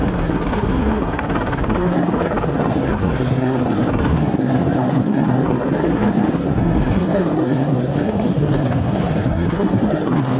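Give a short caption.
Royal Navy AgustaWestland Merlin helicopter's three turbine engines and rotors running loud and steady as it hovers low and sets down, with a steady low hum under the rotor noise.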